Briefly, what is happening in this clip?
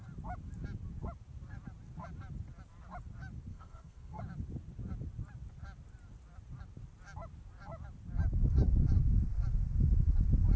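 Canada geese honking.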